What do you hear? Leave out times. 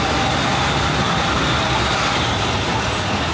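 Steady city street traffic noise with a low, even engine rumble underneath.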